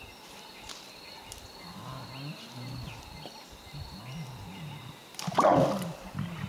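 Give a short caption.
Lions mating.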